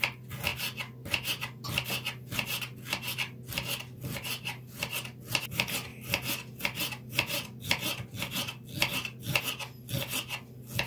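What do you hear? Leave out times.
Kitchen knife slicing a red bell pepper into thin strips, a steady run of quick cutting strokes, each knocking on the cutting board.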